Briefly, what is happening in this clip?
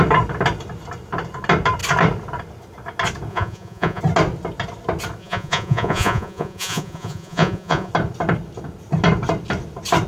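A kitchen utensil clattering rapidly against a pan as pancake batter is stirred.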